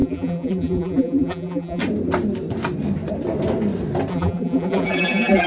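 Domestic pigeons cooing in a loft, low wavering calls overlapping throughout, with scattered clicks and knocks. A brief high-pitched ringing tone comes in near the end.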